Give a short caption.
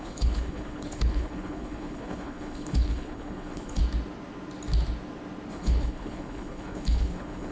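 Computer keyboard key presses and mouse clicks while extruding curve points in Blender.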